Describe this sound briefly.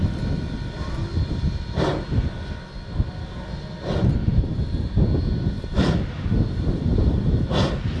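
Steam locomotive working slowly.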